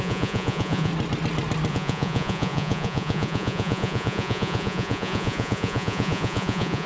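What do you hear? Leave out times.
Ursus C45 tractor's single-cylinder two-stroke hot-bulb engine running steadily under way, a rapid even beat of firing strokes, heard from the driver's seat.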